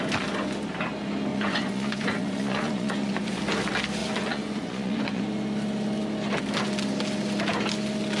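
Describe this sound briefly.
Volvo 140 excavator's diesel engine running steadily as it works.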